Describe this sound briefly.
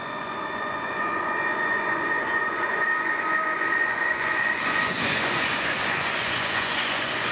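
High-speed express passenger train passing through the station at speed without stopping.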